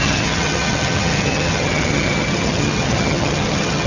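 Toy backhoe loader pushed through dry dirt: a steady engine-like hum with a thin, slightly wavering high whine over it.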